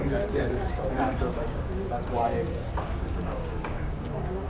Muhlenberg College, West Chew Street, Allentown, PA, USA - In the Red Door
Muhlenberg students studying for finals in a study space the student union.
9 December 2014, 14:23